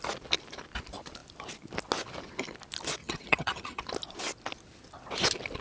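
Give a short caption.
Close-miked eating sounds: mouthfuls of bibimbap being bitten and chewed.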